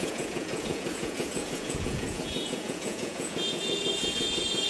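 A small engine running steadily with a fast rattle; a high, thin whine sounds over it from about three and a half seconds in.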